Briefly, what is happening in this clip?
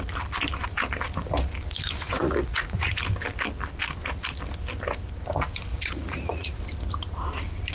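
Close-miked eating of spicy marinated-crab noodles: wet chewing, lip smacks and noodles being slurped in.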